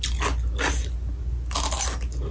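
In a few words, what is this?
radish chewing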